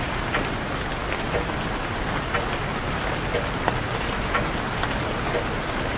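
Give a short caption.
Steady rain falling on a surface: an even hiss dotted with many small, irregular drop ticks.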